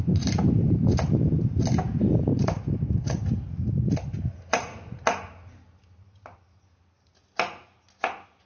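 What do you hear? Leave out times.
Chef's knife chopping thick cabbage leaf ribs on a wooden cutting board.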